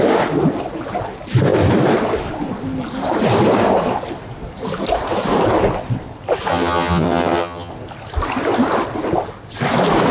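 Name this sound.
waves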